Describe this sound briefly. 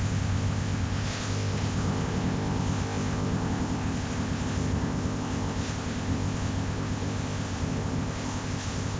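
Fishing boat's engine running steadily under way, a constant low drone with a steady rushing noise over it.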